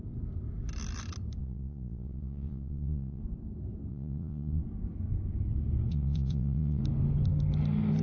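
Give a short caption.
A motor engine passing by.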